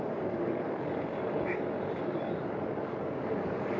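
Steady background noise, a constant rushing hiss, with no speech over it.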